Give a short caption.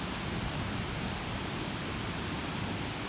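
Water pouring down the many tiers of a large terraced concrete waterfall fountain into the pool below. It makes a steady, even rush with no breaks.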